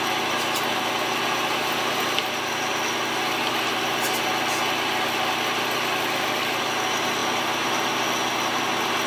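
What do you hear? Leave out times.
Machine spindle running steadily, spinning a rubberized abrasive plug that is pressed onto an aluminium dashboard panel to engine-turn (jewel) it: an even motor hum throughout.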